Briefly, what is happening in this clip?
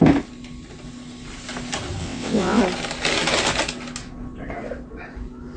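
Handling noises in a plastic reptile-rack tub: scattered clicks and knocks from a metal snake hook and the tub drawer.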